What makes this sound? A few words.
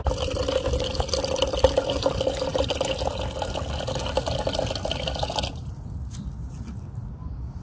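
rice washing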